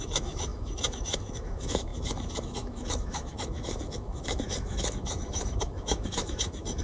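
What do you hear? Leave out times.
Scandi-ground blade of a Council Tool Woodcraft Camp-Carver hatchet shaving feather-stick curls from a split hardwood stick: many short scraping strokes in quick succession.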